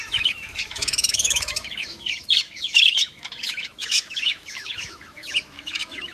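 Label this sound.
budgerigar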